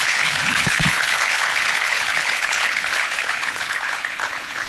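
Audience applauding, the clapping dying away near the end. A short low thump about a second in.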